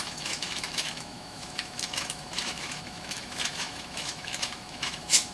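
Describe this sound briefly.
Gloved hands mixing sauced noodles in a mixing bowl.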